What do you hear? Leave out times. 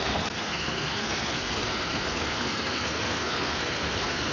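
Floodwater pouring from a culvert pipe and rushing over rocks down a wooded hillside channel: a steady rush of water.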